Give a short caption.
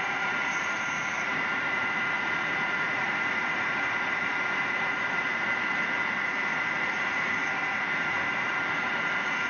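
CNC router spindle running at a steady high whine while its bit cuts into the sheet.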